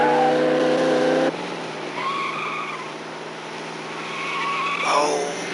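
Car engine running at high revs, pitch creeping up, then cut off abruptly about one and a half seconds in. Tyres squeal and skid several times after it, the sharpest squeal near the end.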